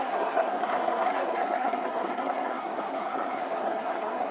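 Steady in-flight cabin noise of an airliner: the even drone of engines and airflow heard from inside the cabin, with a constant midrange hum.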